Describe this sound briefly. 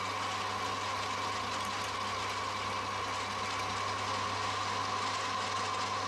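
Metal lathe running steadily while boring a hole in a cast aluminium table, with a steady hum and a high whine.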